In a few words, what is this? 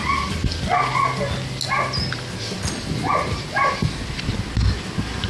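dog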